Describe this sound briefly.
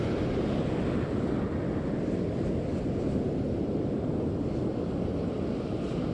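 Ocean surf breaking and washing in, under a steady rumble of wind on the microphone.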